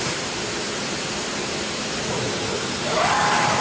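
Linear-ATC CNC router running with a steady hiss that starts abruptly, growing louder about three seconds in.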